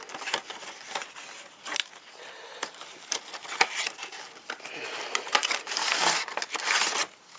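Cardboard model-train box and its packaging rustling and crinkling as the end flap is opened and the wrapped car is slid out, with many small clicks and scrapes. The rustling is loudest about six to seven seconds in.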